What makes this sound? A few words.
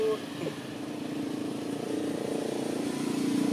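engine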